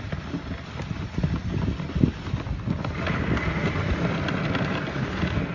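Dog sled moving over snow: the runners scrape and the wooden sled rattles with small irregular knocks, over wind rumbling on the microphone. A brighter scraping hiss joins about three seconds in.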